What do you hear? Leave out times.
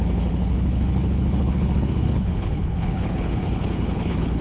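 Harley-Davidson V-twin motorcycle engine running while the bike is ridden. The engine note eases off and picks up again a couple of times.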